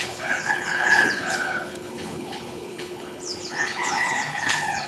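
A rooster crowing twice, each crow about a second and a half long, the first near the start and the second about three and a half seconds in.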